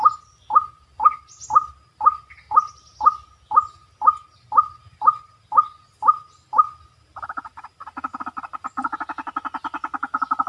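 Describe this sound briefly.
White-breasted waterhen calls.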